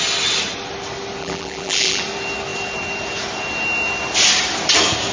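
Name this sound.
production machine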